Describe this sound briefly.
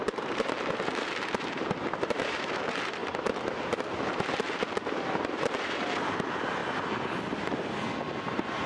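Fireworks going off without pause: a dense, continuous run of cracks and bangs, with louder reports standing out here and there.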